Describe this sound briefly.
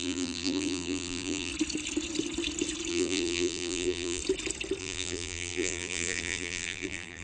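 Pink antifreeze coolant pouring from a plastic jug into a car's coolant expansion tank.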